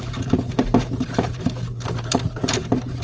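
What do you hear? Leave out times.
Small screwdriver driving a screw into the printhead carriage of an Epson WorkForce WF-2650 inkjet printer.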